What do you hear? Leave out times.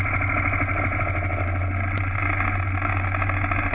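Racing kart engine running hard, heard from onboard the kart, its pitch dropping and climbing several times as the throttle is lifted and reapplied.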